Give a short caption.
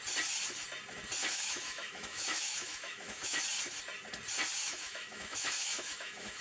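1880 Payne & Son horizontal steam engine running on steam, chuffing its exhaust in an even rhythm of hissing puffs. Under the puffs is a steady steam hiss from the piston-rod packing gland, which is leaking badly.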